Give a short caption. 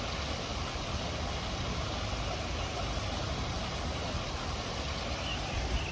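Small stream flowing, a steady rushing of water, over a low uneven rumble.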